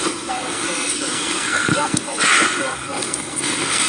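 A couple kissing, with soft wordless murmurs and breaths over a steady background hiss; a breathy burst comes about two and a half seconds in.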